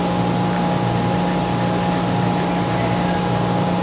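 Steady low hum with an even hiss, unchanging throughout. No clear pencil scratching stands out above it.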